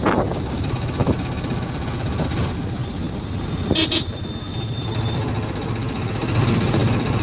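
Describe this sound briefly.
Auto-rickshaw engine running as it drives through traffic, heard from inside the open cabin with road noise. Vehicle horns toot now and then.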